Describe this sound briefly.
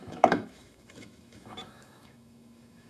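Knocks and clunks of a rusty steel strut top mount being handled and set onto a shock and coil spring held in a spring compressor.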